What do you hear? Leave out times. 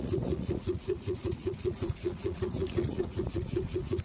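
The engine of a motorized outrigger boat (bangka) running steadily underway, with an even, rapid pulse. Wind and water noise sit beneath it.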